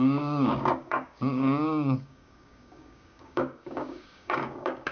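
A man making two long closed-mouth hums, muffled protests with no words, followed by a few short grunts. Several sharp taps and clicks come in the second half, as something prods at his mouth and teeth.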